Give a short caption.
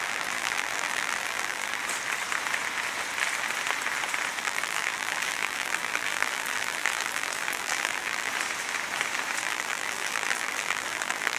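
Steady rain falling, a dense even hiss of countless small drop hits.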